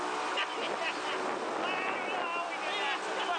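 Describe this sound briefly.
Riverboat engine running under way, its pitch rising and falling again and again as the throttle is worked through the shallows, over the rush of water along the hull.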